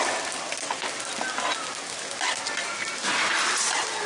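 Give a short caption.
Glutinous rice cakes sizzling on a flat iron griddle, with scattered clicks and scrapes from a metal spatula turning them.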